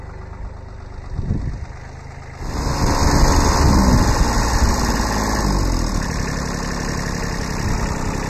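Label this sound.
diesel engine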